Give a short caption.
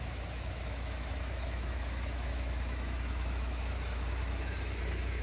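MAN 19.414 tractor unit's six-cylinder diesel engine idling steadily.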